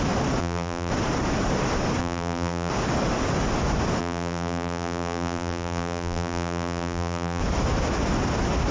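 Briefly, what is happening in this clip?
Steady rush of water from the Ras el Ma spring pouring into the Fouara river.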